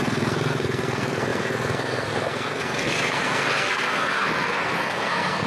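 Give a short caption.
A motor scooter's small engine passing close.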